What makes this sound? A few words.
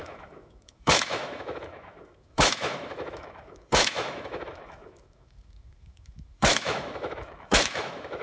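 rifle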